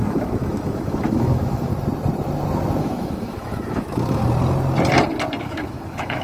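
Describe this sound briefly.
JCB 3DX backhoe loader's diesel engine running and revving up and down under hydraulic load as the backhoe works.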